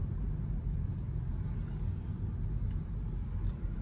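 Steady low rumble of a car driving slowly, about 33 km/h, heard from inside the cabin: road and engine noise.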